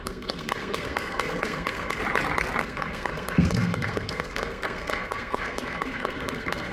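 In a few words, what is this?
applause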